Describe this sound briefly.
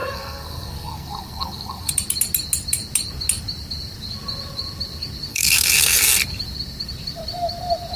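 A cricket chirps in a steady, fast high pulse.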